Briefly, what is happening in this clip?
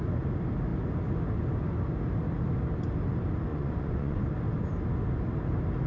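Steady cabin noise of an Airbus A320 in cruise: the engines and the air rushing past the fuselage heard from inside the cabin as an even, deep rumble.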